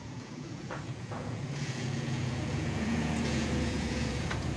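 Desktop vinyl cutting plotter running while it cuts sticker vinyl, its carriage and feed-roller motors whirring steadily. The motor hum grows louder about halfway through.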